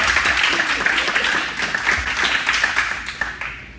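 Audience applauding: many hands clapping at once, dying away near the end.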